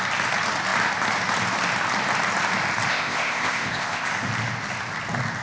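A large audience of delegates applauding steadily, dying away near the end.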